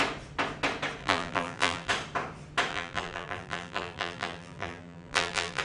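Chalk writing characters on a blackboard: a quick run of sharp taps and short scrapes at about four or five strokes a second, a pause of about a second and a half, then a fast cluster of strokes near the end.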